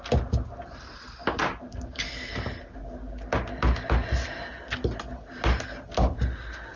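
Wooden-mounted rubber stamps knocking as they are tapped on an ink pad and pressed onto kraft paper on a table: about eight short, sharp wooden knocks, a second or two apart, with a quick run of three near the middle.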